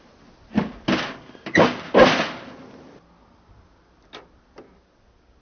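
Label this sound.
vehicle hood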